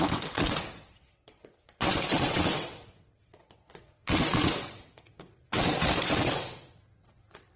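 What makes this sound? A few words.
impact driver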